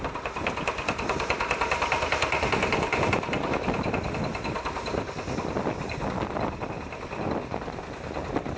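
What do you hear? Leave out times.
Drill rig of a railway foundation-setting train hammering in rapid, even strokes while setting a new catenary mast foundation.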